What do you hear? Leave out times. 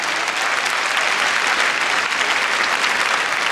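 Arena audience applauding.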